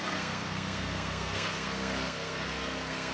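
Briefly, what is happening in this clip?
Tow-behind brush chipper's engine running steadily at speed.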